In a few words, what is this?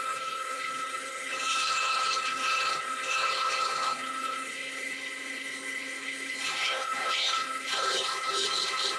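power tool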